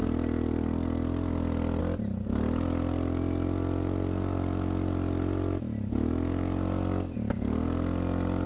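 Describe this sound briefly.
Linhai 400S Dragonfly ATV engine running through a cheap aftermarket fake Akrapovic exhaust while the quad is ridden. The revs rise and fall with the throttle.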